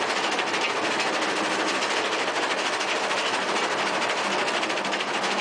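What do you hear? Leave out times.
Vibrating screen of a hooklift-mounted screening plant running steadily, crushed asphalt chunks and grit clattering and rattling across its woven wire mesh deck in a dense, continuous rattle.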